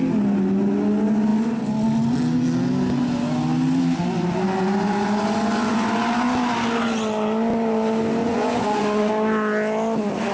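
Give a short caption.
Small-engined autocross cars racing on a dirt track.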